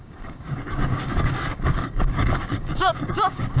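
Wind buffeting and movement knocks on a body-worn camera as its wearer walks over grass, louder from about a second in. Near the end comes the first of a herder's short, repeated calls driving the sheep.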